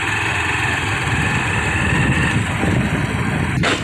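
Small two-wheeler's engine running steadily as it rides, with a brief sharp click near the end.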